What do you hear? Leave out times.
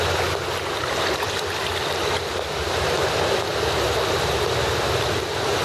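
Steady rushing and lapping of water in an indoor swimming pool.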